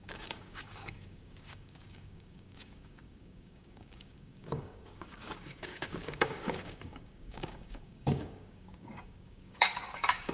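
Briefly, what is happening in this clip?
Cardboard watch boxes, paper inserts and plastic wrapping being handled and opened.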